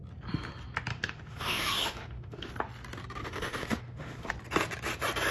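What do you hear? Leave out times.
Packaging of a smartphone camera lens kit being handled and opened.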